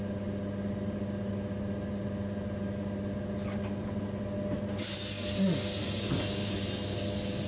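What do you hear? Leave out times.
Steady hum inside a freight locomotive's cab as the train runs.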